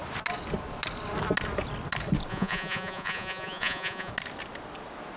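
Eight sharp, ringing strikes of a hand tool at an even pace, a little under two a second, stopping about four seconds in.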